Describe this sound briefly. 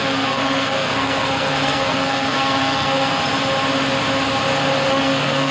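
Diesel locomotives working in notch 8, full throttle, to climb a steep 3.3% grade: a steady engine drone that grows slowly louder as the train approaches.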